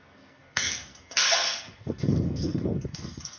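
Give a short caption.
Steel strips and bar stock knocking and clattering against each other and the concrete floor as they are handled.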